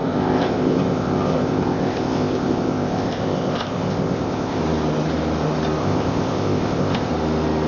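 Mini skid steer's engine running steadily as the machine is driven, its pitch dipping briefly about four seconds in.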